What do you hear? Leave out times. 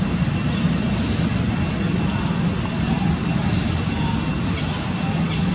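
Steady low outdoor background rumble with a faint, steady high-pitched whine above it.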